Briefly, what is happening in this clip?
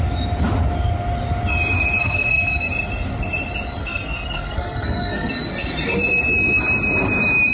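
Intermodal freight train of container and tank-container wagons running past on the track: a steady low rumble with a constant hum.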